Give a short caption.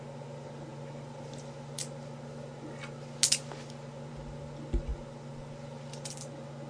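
Go stones being handled on a wooden Go board.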